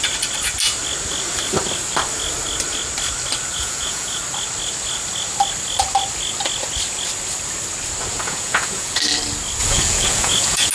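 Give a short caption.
Scattered sharp clicks and knocks of a metal ramrod being worked down the barrel of a .45 calibre muzzle loader, seating a bullet. A steady insect chorus of crickets chirrs throughout, one part of it a fast pulsing trill.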